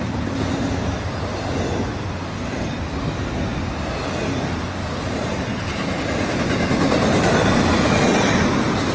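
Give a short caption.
Double-stack intermodal freight cars rolling past at speed.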